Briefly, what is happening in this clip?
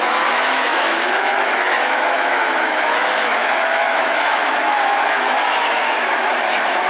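A field of 360 sprint cars racing on a dirt oval. Their 360-cubic-inch V8 engines run continuously, several at once, their pitch rising and falling as the cars accelerate off and lift into the corners.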